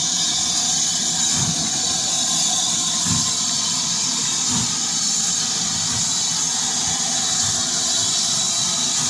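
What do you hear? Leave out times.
BR Standard Class 7 'Britannia' steam locomotive hissing steadily as it pulls slowly off the turntable, steam escaping at its front end.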